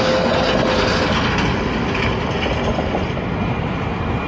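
Loaded car-carrier tractor-trailer driving past close by, its trailer and stacked cars rattling. The noise is loudest at first and fades over the first two seconds into a steady, lower rumble as the rig moves away.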